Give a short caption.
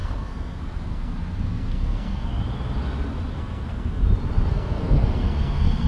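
Heavy diesel truck engine running at low speed, a deep steady rumble whose pitch steps up and down a few times.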